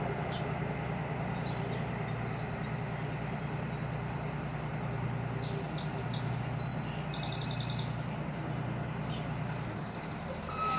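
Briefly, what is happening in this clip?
A motor vehicle's engine running steadily.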